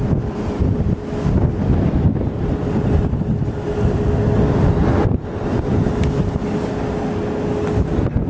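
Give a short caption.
Wind buffeting the camera microphone on a ship's open deck, a steady rumbling rush.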